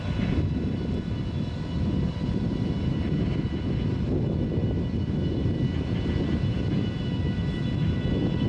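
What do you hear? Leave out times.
Two VR Sr2 electric locomotives hauling a heavy iron ore train at low speed.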